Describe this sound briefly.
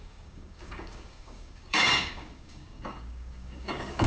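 Angle grinder switched off after cutting flat steel and coasting to a stop.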